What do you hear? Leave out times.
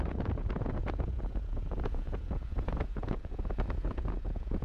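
Loud wind buffeting on the microphone of a moving motorcycle, over the motorcycle's running noise, heaviest in the low rumble.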